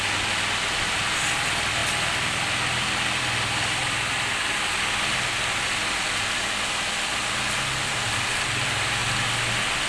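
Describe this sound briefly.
Steady background hiss with a faint low hum coming and going.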